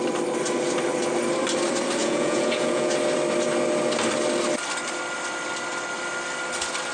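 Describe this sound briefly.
Hand dishwashing at a kitchen sink: a few sharp clinks and knocks of dishes and plastic containers over a steady machine-like hum.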